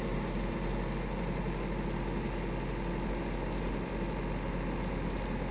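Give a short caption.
Isuzu Elf truck's engine running steadily while it powers the hydraulic crane boom of the drill rig.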